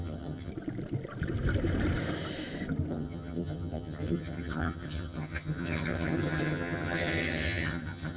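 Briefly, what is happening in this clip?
Scuba diver breathing through a regulator underwater.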